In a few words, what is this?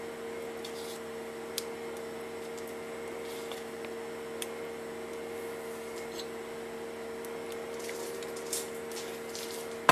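bowl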